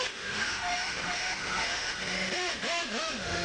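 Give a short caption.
Small RC car engines revving up and down, several at different pitches.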